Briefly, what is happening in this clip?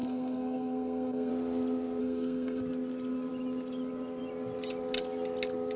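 A loud, steady droning hum at one constant pitch, with a few brief clicks over it.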